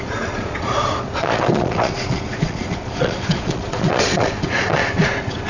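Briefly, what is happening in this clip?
A man air drumming frantically with no drum to strike: irregular knocks and thumps as he thrashes about, with breathy grunts of effort.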